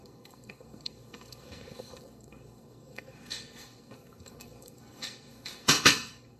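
A spoon stirring chicken in sauce in a stainless steel pot: soft scrapes and small clinks against the pot. About five and a half seconds in comes a loud double clatter of the utensil hitting the pot.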